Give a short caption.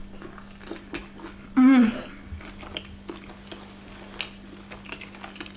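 Close-up chewing and wet mouth sounds of a person eating a mouthful of pizza.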